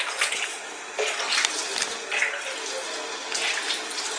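Water poured from a plastic jug splashing and pattering in short bursts onto steamed vermicelli in a metal tray: cold water wetting the seffa after its first steaming.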